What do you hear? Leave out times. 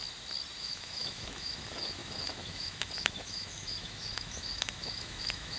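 Insects chirping steadily in a regular high pulsing rhythm, with scattered sharp pops and crackles from burning logs in a wood fire.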